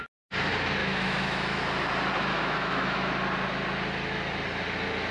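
Forklift engine running steadily while it lifts and carries a ripper mount, after a brief dropout in the sound just after the start.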